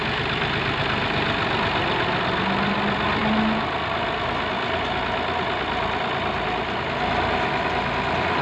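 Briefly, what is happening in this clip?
Tractor diesel engine running steadily under load while it drives a belt-powered thresher threshing mustard stalks.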